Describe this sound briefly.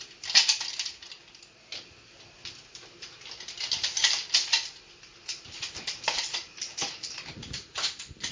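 Nunchucks being swung and twirled, rattling and clacking in quick, irregular clusters of sharp clicks.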